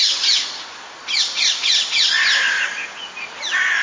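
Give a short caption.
Birds squawking and chattering in fast runs of short, harsh, high-pitched calls: two long bursts with a short gap between them.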